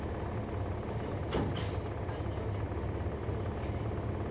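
Interior sound of a 2011 NABI 416.15 (40-SFW) transit bus, its Cummins ISL9 diesel engine running with a steady low rumble. A short burst of noise cuts in about a second in.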